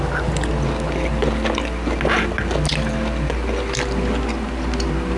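Close-miked chewing of a mouthful of salmon: scattered soft, wet clicks and smacks from the mouth, over a faint steady hum.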